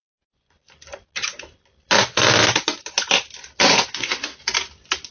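Packing tape being pulled off its roll in loud rasping strips, starting about one and a half seconds in, with crackling as it is stretched and pressed onto a plastic bucket lid.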